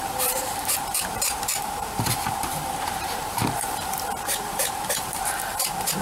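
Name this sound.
rubbing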